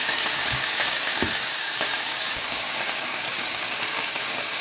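Pickled jalapeño slices sizzling with a steady soft hiss in a frying pan as cheddar cheese slices are laid over them, with a few faint light knocks.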